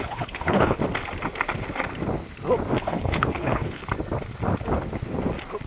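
Mountain bike rolling down a rocky singletrack: a fast, irregular clatter of the tyres knocking over loose stones and the bike rattling with each hit.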